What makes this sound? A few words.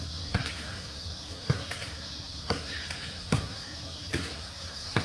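basketball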